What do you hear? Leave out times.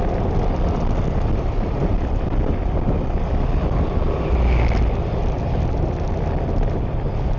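Steady low rumble of wind on the microphone on a moving motorcycle, with small motorcycle and scooter engines running underneath in traffic.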